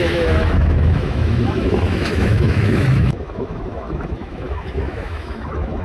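Wind rushing over the microphone with low road rumble from a moving car, loud for about three seconds and then dropping suddenly to a softer hiss.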